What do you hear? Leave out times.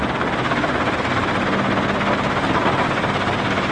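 Diesel engine of a New Holland Kobelco E305C excavator working through a dig-and-load cycle, its note shifting as the load changes, over the steady running of a Terex Finlay 883+ mobile screening plant.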